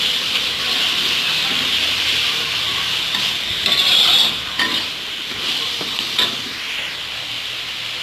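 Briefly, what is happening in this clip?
Beef and shredded root vegetable sizzling steadily in a hot wok while a spatula stirs and tosses them.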